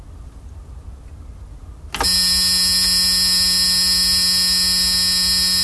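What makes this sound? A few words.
buzzer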